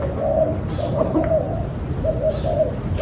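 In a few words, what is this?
dove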